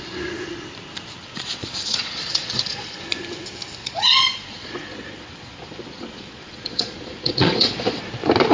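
A cat meows once, briefly, about halfway through. Faint clicks and taps come before and after it, and a louder spell of them comes near the end.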